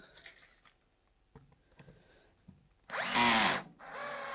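Cordless drill driving wood screws through a hardwood runner into a melamine-faced panel. After a few faint clicks, the motor whines in two runs: a short, louder one about two and a half seconds in whose pitch rises and falls, then a longer one near the end.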